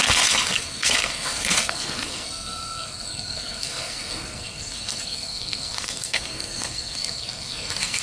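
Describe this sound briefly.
A knife cutting into a ripe jackfruit: scattered cuts and knocks on the knobbly rind.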